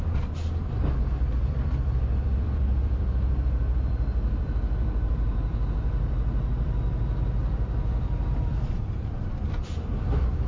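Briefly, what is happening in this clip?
Shacman X3000 heavy truck's diesel engine running steadily under way, heard inside the cab.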